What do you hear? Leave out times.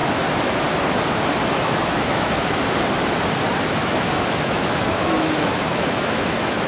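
The Devil's Throat at Iguazu Falls: a huge volume of water plunging over the falls, a loud, steady, unbroken rush of falling water and spray.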